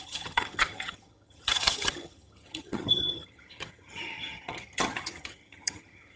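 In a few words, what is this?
packaging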